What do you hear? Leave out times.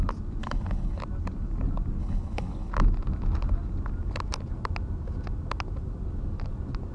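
Steady low road and engine rumble inside a moving truck cab at motorway speed. Frequent sharp clicks and rattles from the cab come over it.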